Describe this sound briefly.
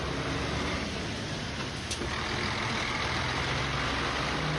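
City bus pulling away from a stop.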